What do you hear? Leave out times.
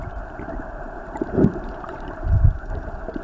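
Muffled underwater noise picked up by a submerged camera: a steady hiss broken by irregular thumps and sloshing bursts.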